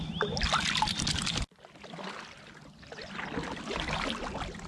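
Water splashing and trickling beside a kayak as a smallmouth bass is released over the side; after a sudden drop, quieter water sounds of a kayak paddle in calm shallow water.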